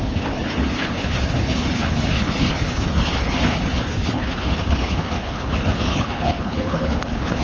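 Freight train of pocket wagons carrying curtain-sided truck trailers rolling past close by: a steady rumble of the wagons with wheels clattering over the rail joints.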